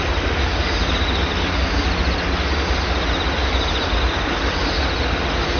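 Rural outdoor ambience: insects chirring in repeated pulsing trills over a steady low rumble.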